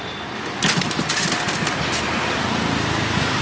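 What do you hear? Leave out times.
Steady street traffic noise from passing motorbikes and cars.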